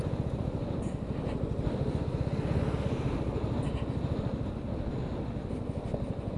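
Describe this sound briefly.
Motorcycle engine running steadily while riding, with a dense low rumble of tyres on a rough dirt and gravel road.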